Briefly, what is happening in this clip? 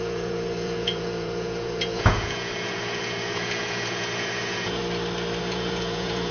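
Thread-bingsu shaved-ice machine running, its motor turning a drum of frozen green-tea ice against the blade and the plate beneath: a steady mechanical hum that starts at once.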